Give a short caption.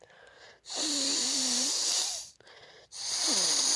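A young man laughing hard in wheezy, breathless fits.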